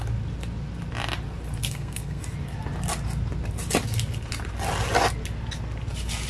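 Small plastic condiment sachets being peeled and pulled off a cardboard pizza box lid: a series of short tearing and crinkling rasps, the longest about four and a half seconds in.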